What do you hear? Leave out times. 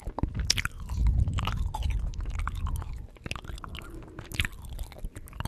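Close-miked chewing gum: a steady run of wet, sticky mouth clicks and smacks. A few deep thumps come through it.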